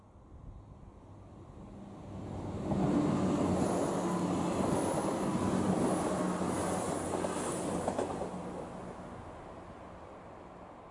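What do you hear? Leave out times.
Irish Rail 22000 class diesel multiple unit passing through a level crossing.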